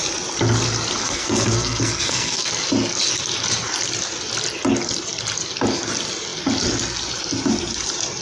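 Wooden spatula stirring chicken pieces in a wet masala in a non-stick pan, over a steady frying sizzle, with a soft knock or scrape against the pan about once a second.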